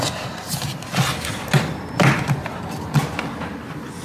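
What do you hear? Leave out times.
Plastic snap-fit clips of a Lenovo ThinkPad T480's bottom cover clicking and snapping as the cover is worked loose by hand: half a dozen separate sharp clicks.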